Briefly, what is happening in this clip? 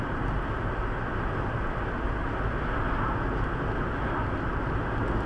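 Steady road noise heard inside a moving car: tyres running on coarse asphalt together with the engine at cruising speed, an even rumble with no change.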